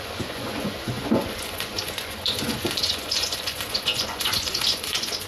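Batter-coated brinjal slice (beguni) deep-frying in hot oil in an aluminium kadai: a steady sizzle full of quick crackles and pops, with one sharper click about a second in.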